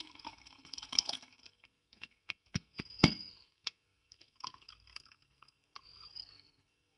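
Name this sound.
liquid pouring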